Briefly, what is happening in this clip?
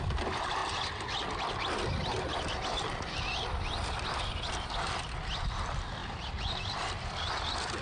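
Outdoor ambience: indistinct voices chattering over a steady low hum, with scattered clicks and ticks.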